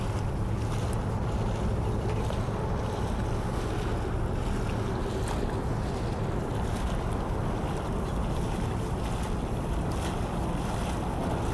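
Steady wind rushing over the microphone of a head-worn action camera, with a low rumble and a few faint clicks.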